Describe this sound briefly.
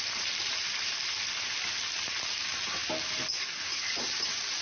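Sliced onions and tomato wedges sizzling in hot oil in a metal kadai, with a steady hiss.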